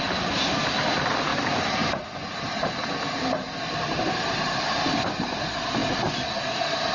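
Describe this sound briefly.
LNER A4 Pacific steam locomotive No. 60009 Union of South Africa passing close by under steam: a steady hiss of steam and rumble of the wheels and motion, with a few sharp knocks.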